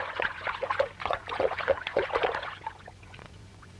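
River water splashing and sloshing in quick, irregular bursts as a small animal flounders after falling in; the splashing dies away about three seconds in.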